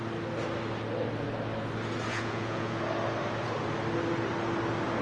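1975 Ford 4000 tractor's engine idling steadily.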